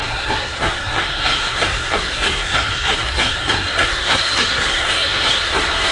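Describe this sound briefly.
SECR O1 class 0-6-0 steam locomotive working a passenger train, its exhaust chuffing in a steady rhythm with steam hissing.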